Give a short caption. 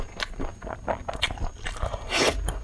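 Close-miked chewing and biting of fatty braised beef with tendon: a run of wet, sticky mouth clicks and smacks.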